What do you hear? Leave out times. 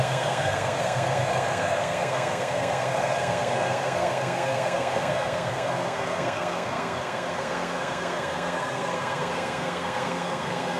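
Homemade mini 3D printer running a print: a steady whir of its cooling fans under the shifting whine and buzz of the stepper motors as the print head and bed move.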